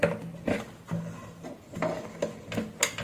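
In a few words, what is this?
handling noise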